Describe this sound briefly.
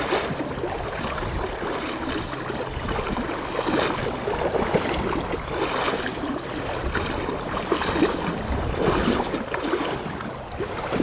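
Shallow river water running over a rocky bed: a steady rushing noise that rises and falls.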